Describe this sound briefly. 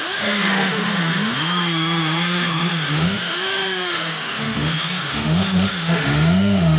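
Several classic two-stroke enduro motorcycles climbing a steep, muddy hill, their engines revving up and down over and over as the riders fight for grip.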